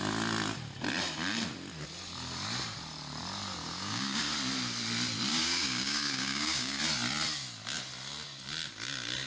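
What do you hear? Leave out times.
Enduro dirt bike engines revving hard as the bikes climb a muddy hill, the pitch rising and falling constantly with the throttle. Several bikes are heard in turn, with sudden breaks where one passage gives way to the next.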